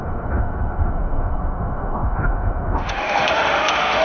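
Skateboard wheels rolling on a wooden bowl: a muffled low rumble. About three seconds in it gives way to crowd noise with hand claps.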